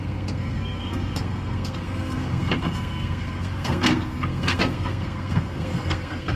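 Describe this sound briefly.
JCB backhoe loader's diesel engine running steadily while its hydraulic boom and bucket work, with several sharp metal clanks from the boom and bucket.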